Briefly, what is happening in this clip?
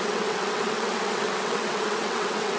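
A honey bee swarm buzzing: a steady, even hum from thousands of bees clustered together.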